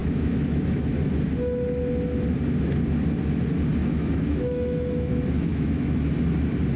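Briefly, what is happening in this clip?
Steady low cabin rumble aboard a Boeing 787-8 on the ground at pushback and taxi.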